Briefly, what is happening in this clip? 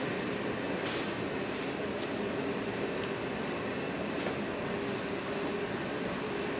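Commercial kitchen noise.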